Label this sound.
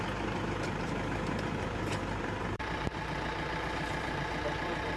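vehicle engine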